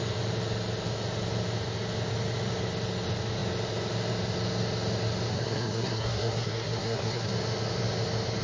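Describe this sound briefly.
Steady drone of a light aircraft's piston engine and propeller heard from inside the cabin in level cruise, over a constant hiss of air.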